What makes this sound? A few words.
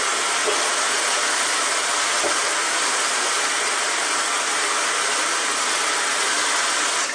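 water tap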